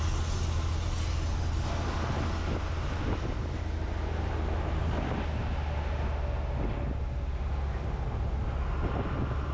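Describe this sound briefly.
Tata 1613 truck's diesel engine running on the road, heard from the cab, with a steady haze of road and wind noise through the open windows.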